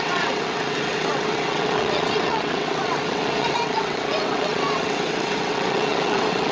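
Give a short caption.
Small petrol engine of a firefighters' hydraulic rescue-tool power unit running steadily while a spreader/cutter works on a car door.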